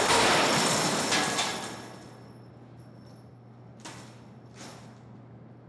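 Heavy scrap-iron pieces crashing and clanging onto a metal heap against a magnetized wall, with a metallic ring that dies away over about two seconds. Then two short clinks of loose steel nails being handled, about four and five seconds in.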